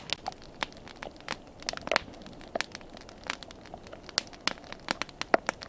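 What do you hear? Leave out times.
Wood campfire crackling, with irregular sharp pops and snaps from the burning wood.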